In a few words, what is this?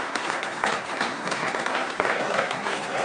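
applause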